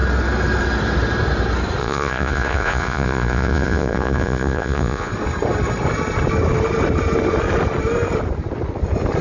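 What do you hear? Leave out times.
Electric mountainboard's motors whining while it rides.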